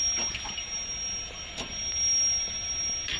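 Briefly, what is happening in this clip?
Metal trays and utensils clattering and knocking, over a steady high-pitched whine.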